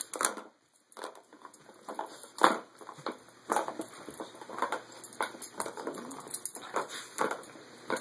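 Boston terrier nosing and pawing a plastic cat track-ball toy: irregular clicks and knocks from the ball and the plastic track, with a short pause about half a second in.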